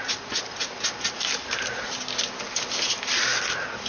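Sponge dabbing and rubbing ink onto cardstock through a paper scallop template: a run of soft, irregular pats and rustles, several a second.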